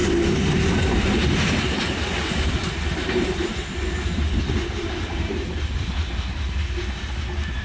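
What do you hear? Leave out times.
Freight train of oil tank cars rolling past close by: a steady rumble with wheels clicking over the rail joints.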